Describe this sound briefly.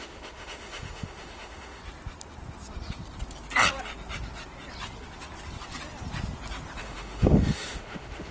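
Staffordshire bull terrier panting hard.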